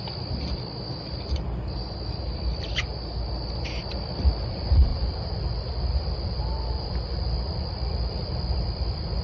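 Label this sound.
insect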